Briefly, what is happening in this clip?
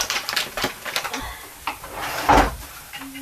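Metal cookware and utensils being handled: a run of quick light clicks.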